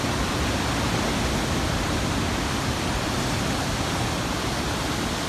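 Wind blowing across the microphone: a steady rush of noise, heaviest and most unsettled at the low end.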